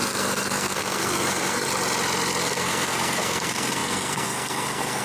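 Petrol lawn mower engine running at a steady speed, an even, unchanging hum.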